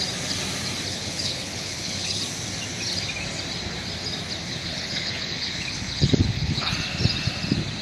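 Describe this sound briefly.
Outdoor ambience.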